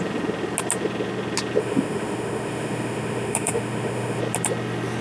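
Computer mouse clicking faintly: three quick pairs of clicks and one single click, over a low steady hum.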